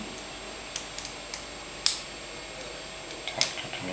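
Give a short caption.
Small metal and plastic parts of a fishing reel clicking and tapping as it is put back together by hand.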